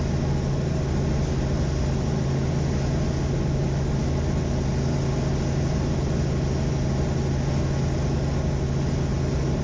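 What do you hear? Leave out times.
Helicopter in flight: the engine and rotors give a loud, steady drone with a strong low hum held at one pitch.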